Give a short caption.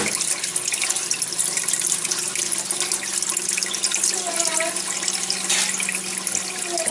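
Water trickling and dripping steadily into a fish tank, with fine splashing throughout.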